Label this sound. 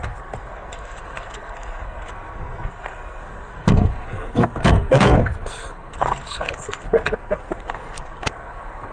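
cordless drill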